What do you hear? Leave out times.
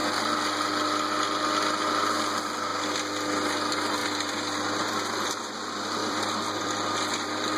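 Craftsman 18-inch corded electric lawn mower running.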